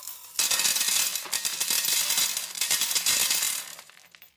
glass tinkling 211106-120037 pitch
For our 2021 version of Christmas Carol we created an effect of a candle that glows ever brighter until it explodes with the tinkling of glass shards on the stage to accompany the ghost of Christmas Past. To get the tinkling effect we dismantled an old crystal chandelier and then I poured them out of a cup onto a piece of glass. During the show this was combined with a flashbulb explosion and lighting effects.
chandelier, tinkling, crystal, dropping, flashbulb, glass, shards, past, xmas, christmas, carol